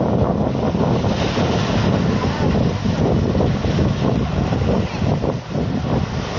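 Steady, loud wind buffeting the microphone, a fluttering rumble with no distinct voices.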